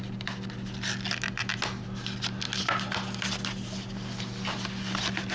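Cardboard box of a coin proof set being opened by hand: paperboard scraping and rustling with a run of sharp clicks and taps, the loudest about three seconds in.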